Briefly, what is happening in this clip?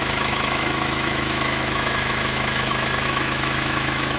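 Norwood LumberMate LM29 portable bandsaw mill running steadily, its engine driving the band blade as the saw head is pushed through a squared log.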